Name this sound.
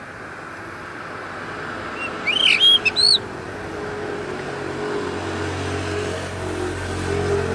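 blue rock thrush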